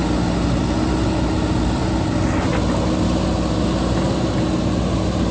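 Diesel engine of heavy machinery running at a steady speed, with no revving.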